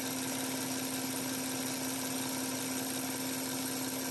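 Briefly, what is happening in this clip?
Electric mixer running steadily, whipping heavy cream with vanilla and powdered sugar into whipped cream.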